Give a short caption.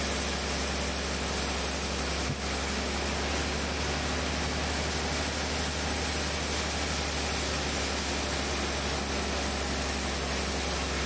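A large sawmill band saw running steadily and cutting lengthwise through a big log, with a strong low motor hum under the noise of the blade in the wood.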